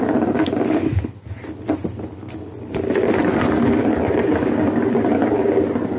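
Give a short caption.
A plastic ball rolling around the circular plastic track of a cat's scratch-pad toy as a kitten bats it along.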